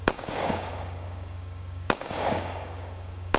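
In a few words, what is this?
pistol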